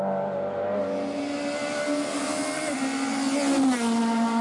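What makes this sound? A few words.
rally car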